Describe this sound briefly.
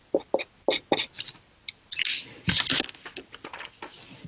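Marker writing on a white board: a run of short, faint scratching strokes.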